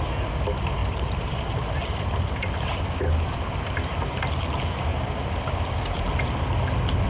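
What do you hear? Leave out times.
Water lapping against a kayak's hull on choppy water, with wind on the microphone and a few sharp knocks.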